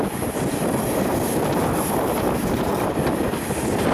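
Wind buffeting a microphone held out of a moving train's window, over the steady running of a Class 37 diesel locomotive's English Electric V12 engine close by.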